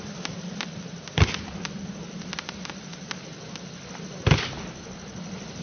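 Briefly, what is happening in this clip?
Consumer fireworks cake firing 1.2-inch red strobe comets in volleys.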